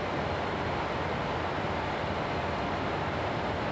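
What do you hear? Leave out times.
JR 711 series electric multiple unit standing at the platform before departure, its equipment giving off a steady, even hum.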